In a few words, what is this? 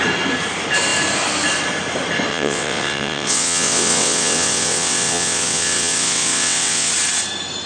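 train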